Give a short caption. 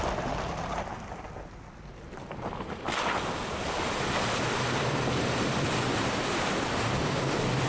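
Off-road vehicle engine running under a loud rushing noise that swells and fades.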